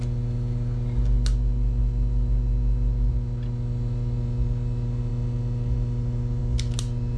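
Steady electrical hum, with a handful of sharp clicks from a utility lighter being triggered to light fire starters, two of them close together near the end.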